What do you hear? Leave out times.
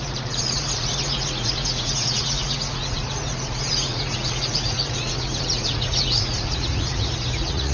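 Oriental white-eyes (pleci, Zosterops) chirping and twittering, many short high calls overlapping without pause.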